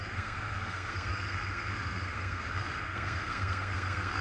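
Wind noise buffeting the microphone over the low drone of a Suzuki GZ 250 single-cylinder motorcycle cruising at road speed. The sound cuts off abruptly near the end.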